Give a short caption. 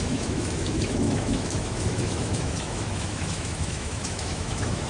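Thunderstorm.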